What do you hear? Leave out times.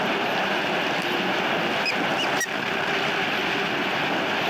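Steady outdoor rushing noise picked up by the osprey nest-cam microphone.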